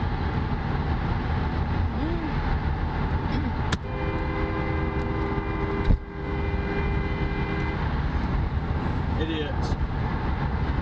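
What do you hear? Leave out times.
Steady engine and road rumble inside a moving car's cabin.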